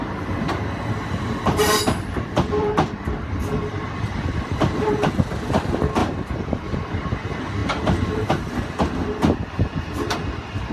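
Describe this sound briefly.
Class 375 Electrostar electric multiple unit running slowly past at close range, its wheels clicking over the rail joints and pointwork.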